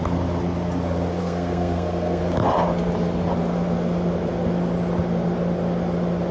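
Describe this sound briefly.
Steady electrical hum of running reef-aquarium equipment (pumps and protein skimmer), a low even drone with no change in pitch.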